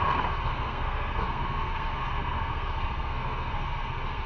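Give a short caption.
Motorcycle engine running with a steady low rumble, mixed with road and wind noise, while the bike is ridden.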